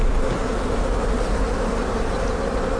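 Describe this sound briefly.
A colony of honeybees buzzing steadily around an opened hive.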